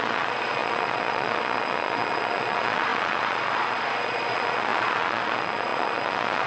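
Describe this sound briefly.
Electric motor and pusher propeller of an FX-61 Phantom flying wing in flight, heard from its onboard camera.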